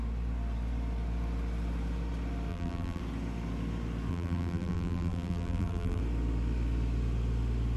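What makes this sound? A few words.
tractor engine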